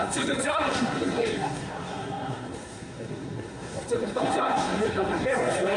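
Indistinct voices of people talking in a large hall, in two spells with a quieter lull in the middle.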